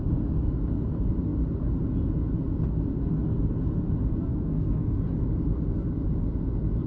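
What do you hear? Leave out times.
Steady low rumble of a Boeing 737-700's jet engines and airflow heard inside the passenger cabin, with flaps extended on the approach.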